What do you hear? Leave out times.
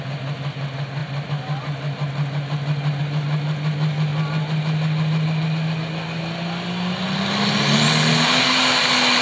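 Case IH Pro Stock pulling tractor's turbocharged diesel engine idling with a rhythmic chug.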